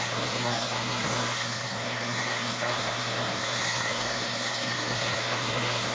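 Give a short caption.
Case IH combine harvesting corn, its diesel engine and threshing machinery running steadily as it drives past, with a low drone, a steady high whine and a dense rushing noise.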